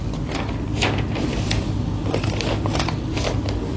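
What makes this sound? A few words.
paper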